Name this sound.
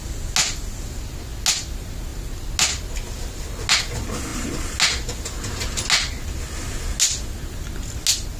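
fence energizer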